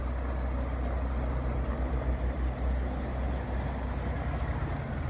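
Ford L9000 heavy truck's diesel engine idling steadily, a low rumble that cuts off abruptly near the end.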